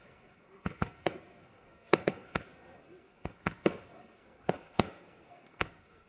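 Aerial firework shells bursting in the sky: about a dozen sharp bangs in irregular clusters of two or three, each followed by a short echoing tail.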